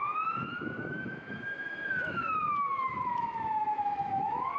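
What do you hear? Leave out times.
Fire engine sirens.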